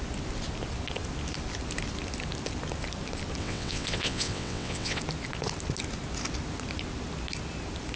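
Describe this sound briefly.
A tabby cat licking puree from a squeeze-tube cat treat: a quick, irregular run of small wet tongue clicks and smacks.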